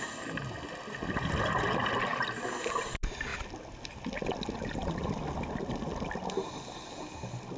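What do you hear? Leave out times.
Scuba exhalation bubbles gurgling, heard underwater through a camera housing.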